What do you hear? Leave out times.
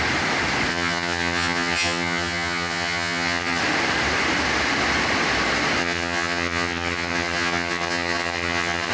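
Steady heavy rain falling during a thunderstorm, an even hiss throughout.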